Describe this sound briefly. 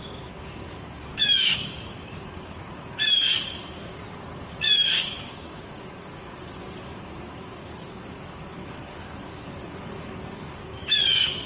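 Insects trilling in a steady, unbroken, high-pitched chorus.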